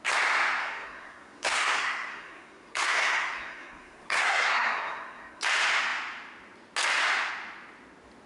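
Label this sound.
percussion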